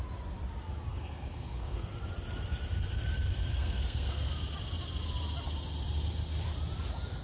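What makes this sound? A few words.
siren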